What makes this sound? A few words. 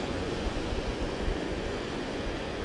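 wind and surf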